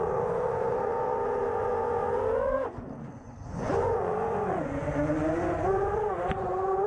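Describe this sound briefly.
6-inch FPV racing quadcopter's brushless motors and propellers whining, heard from its onboard camera, the pitch rising and falling as the throttle changes.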